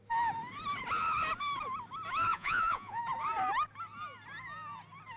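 A group of boys shouting and shrieking over one another, high-pitched cries that rise and fall, starting suddenly just after the start, over a steady low hum.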